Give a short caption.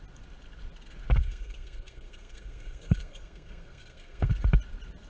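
Mountain bike rolling down a dirt singletrack strewn with dry leaves: steady tyre noise, broken by dull thuds at irregular intervals as the bike jolts over bumps.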